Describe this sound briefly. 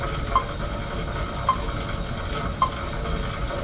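Monark cycle ergometer pedalled at an easy recovery pace: a steady whirring hiss from the flywheel running under its friction belt.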